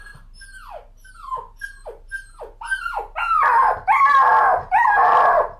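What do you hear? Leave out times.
A puppy crying.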